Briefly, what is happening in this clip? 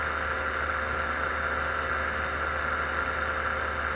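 Paramotor engine and propeller running at a steady cruise power, one unchanging drone with no change in pitch.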